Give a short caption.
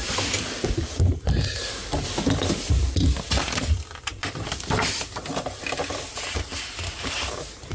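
Handling sounds: irregular light taps, knocks and soft rustling from hands working with objects.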